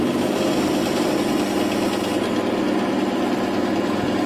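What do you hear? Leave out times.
Bandsaw running steadily, its blade sawing a tapered cut through a small wooden block.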